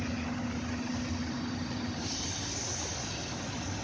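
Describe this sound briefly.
Higer KLQ6129Q2 city bus standing with its engine idling: a steady low hum.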